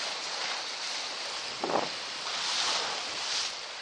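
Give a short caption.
Strong gusting wind buffeting the microphone, over choppy reservoir waves slapping and breaking against the bank.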